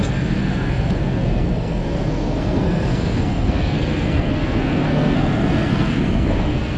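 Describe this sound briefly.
A line of large farm tractors driving past one after another, their diesel engines running and big tyres rolling on the road. The engine note rises and falls as each tractor approaches and goes by.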